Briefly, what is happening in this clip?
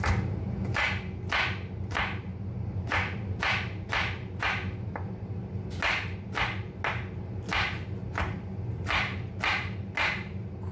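Kitchen knife dicing cucumber on a plastic cutting board.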